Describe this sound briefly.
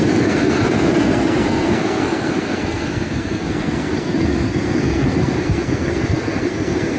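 Ocean surf breaking on a sandy beach.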